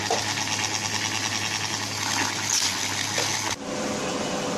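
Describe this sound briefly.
The small DC motors of a homemade paper airplane launcher spin its two rubber-tyred wheels, running with a steady hum and a fast rattle.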